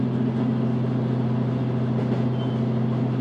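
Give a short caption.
JR Hokkaido H100 series diesel-electric railcar heard from on board while running, its diesel engine-generator droning at a steady, unchanging pitch with a few faint knocks.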